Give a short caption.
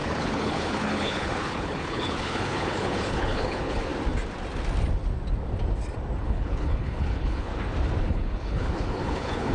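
Heavy diesel dump trucks running with their tipper beds raised, soil and rock sliding out of the beds onto the ground: a loud, continuous low noise that changes abruptly a few times.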